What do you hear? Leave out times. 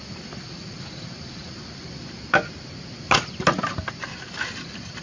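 Wood and bamboo being worked with hand tools: irregular sharp knocks and cracks, one or two at a time.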